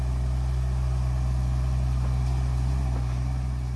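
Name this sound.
mini excavator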